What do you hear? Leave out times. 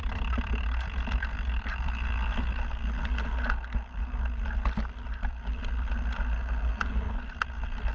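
Mountain bike descending a dirt singletrack: tyres rolling over the ground and the bike rattling over roots and bumps, with steady wind buffeting the camera microphone.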